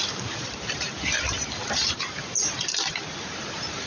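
Footsteps rustling and crunching through grass and dry fallen leaves: light, scattered crackles, with one sharper snap about three seconds in.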